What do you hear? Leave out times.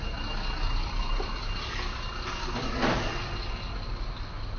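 A large road vehicle passing in street traffic.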